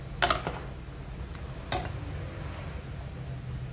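A metal ladle clicking against the side of a metal soup pot, twice about half a second in and once near two seconds, over a steady low hum.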